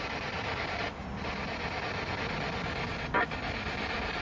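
SB7 spirit box sweeping through radio stations, giving a steady choppy static hiss with a short burst about three and a half seconds in.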